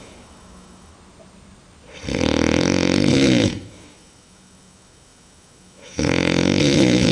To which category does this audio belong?
Sound effects > Human sounds and actions